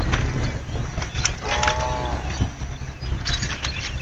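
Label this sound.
animal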